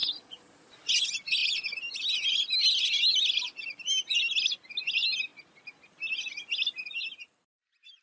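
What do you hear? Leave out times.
A flock of lesser whistling ducks calling: rapid, high whistled chirps in dense clusters.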